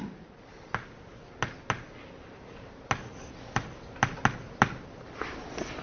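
Chalk tapping against a blackboard while an equation is written: a string of sharp, irregular clicks, about nine in all, bunched closer together around the middle.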